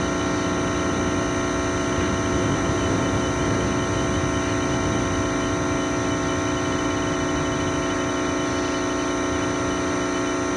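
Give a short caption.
Pressure washer running at a steady pitch.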